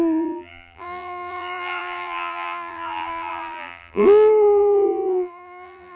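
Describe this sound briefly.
Long animal howls, several in a row with short gaps.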